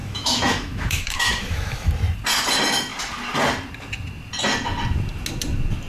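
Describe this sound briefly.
Metal hand tools (pliers and a screwdriver) clinking and scraping against a 3D-printed plastic fan duct in a handful of short bursts, as the duct is trimmed and fitted to the printer.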